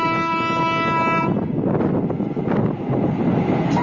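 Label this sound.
train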